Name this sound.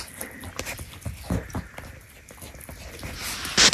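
goat chewing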